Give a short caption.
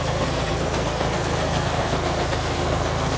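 Air-cooled diesel engine of a 4HYM-1.2 mini combine harvester running steadily as the machine cuts and threshes rice, its engine note under a steady rushing noise.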